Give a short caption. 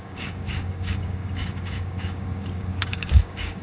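A few soft low knocks as the freshly spray-painted diecast model car body is moved and set down.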